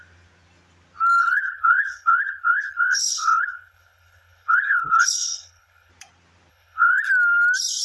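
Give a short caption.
A person whistling to caged birds: short rising "wheet" notes in quick runs of four to six, ending with two longer drawn-out whistles. A few short, high chirps come between the runs.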